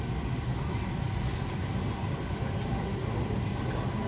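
EP2D electric train running between stations, heard from inside the carriage: a steady low rumble of wheels on track and running gear.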